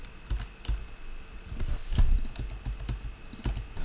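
A few faint, scattered computer keyboard keystrokes and clicks.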